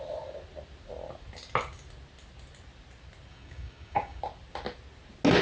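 Gloved hands handling a plastic cup and squeeze bottles of acrylic paint: a few faint rustles and light plastic clicks, then one short, louder sharp click near the end.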